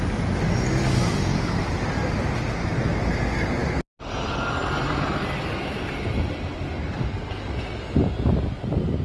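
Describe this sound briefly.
Orion VII diesel-electric hybrid city bus pulling away from a stop and driving off.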